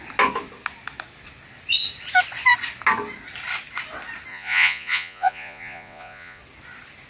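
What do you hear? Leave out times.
Indian ringneck parakeets giving scattered short chirps and squawks, with a few sharp clicks in between.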